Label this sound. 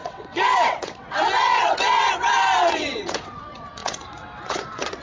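cheerleaders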